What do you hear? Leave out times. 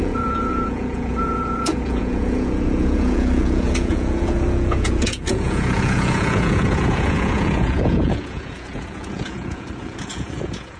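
A backhoe's diesel engine running steadily, heard from inside the cab.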